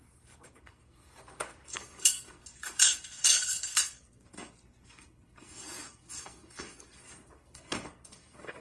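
Fabric closet shelf panels rustling and tubes scraping as the tubes are slid into the fabric sleeves, in irregular bursts with a few sharper knocks, loudest about three to four seconds in.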